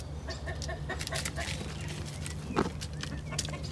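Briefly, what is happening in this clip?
Hen cackling.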